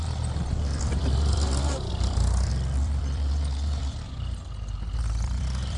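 BM Volvo H10 wheel loader's diesel engine running steadily with a low, even note as the loader pushes a bucketload of snow.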